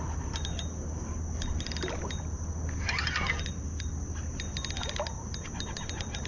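Steady creek water noise with scattered clusters of light clicks and rattles.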